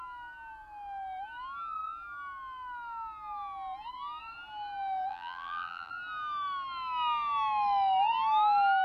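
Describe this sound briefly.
Ambulance siren wailing.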